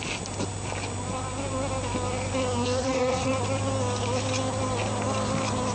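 A flying insect buzzing, its hum wavering up and down in pitch, over a steady low hum, with a light click near the end.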